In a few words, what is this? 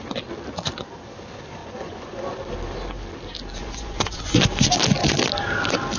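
cat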